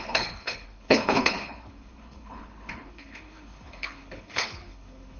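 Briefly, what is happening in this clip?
Crockery (cups, a small teapot and a jug) being clinked together and set down on a wooden cupboard shelf.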